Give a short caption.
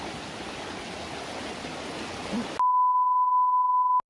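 Shallow rocky creek running fast over stones: a steady rush of water close by.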